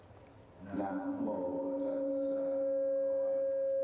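Public-address microphone feedback: a loud, steady howl held at one pitch, rising out of a voice about a second in and dying away near the end as the microphone is taken in hand.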